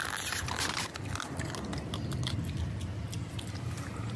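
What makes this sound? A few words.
dog eating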